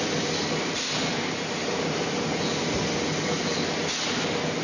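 Industrial plastics-processing machine running with a steady mechanical noise, broken by two short hisses about three seconds apart.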